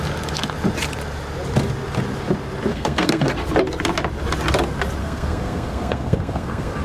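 Scattered knocks and clatter of kitchen equipment being handled: a metal tray lifted out of a plastic crate and a hob set down on a table. The knocks come thickest in the middle and again near the end, over a steady low hum.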